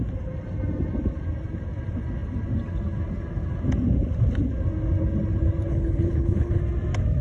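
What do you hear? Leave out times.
Electric bike riding along a concrete path: a steady low rumble of wind and road noise on the bike-mounted microphone.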